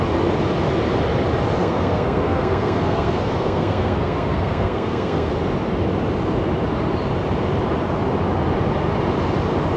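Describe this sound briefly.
Airbus A320-family airliner's jet engines at climb power, loud, with a whine slowly falling in pitch as it climbs away.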